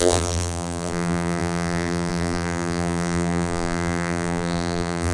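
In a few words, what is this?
ambience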